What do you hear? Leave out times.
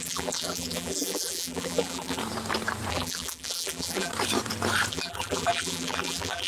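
Close-miked eating sounds.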